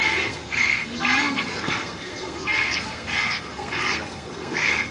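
Crows cawing over and over, short harsh caws coming about two a second.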